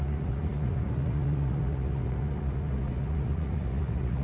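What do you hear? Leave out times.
A car engine revs up briefly.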